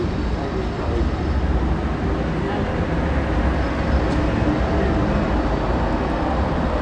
Solingen, Deutschland - Rund um den Busbahnhof / Around the bus station
Geräusche rund um den Busbahnhof in Ohligs: Stimmen, Busse, PKW ein Zug, ein Presslufthammer an der Brücke 180 m südöstlich. / Noise around the bus station in Ohligsberg: voices, buses, cars, a train, a jackhammer on the bridge 180 meters to the southeast.